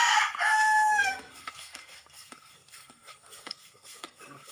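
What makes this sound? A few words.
rooster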